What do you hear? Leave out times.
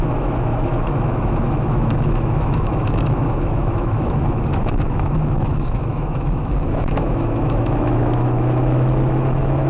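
Car engine and road noise heard from inside the cabin while driving fast.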